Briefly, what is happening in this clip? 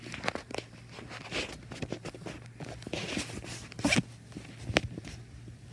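Scratchy rustling and rubbing with many small clicks: a hand pushing a small toy across shaggy carpet close to the microphone, over a faint steady low hum.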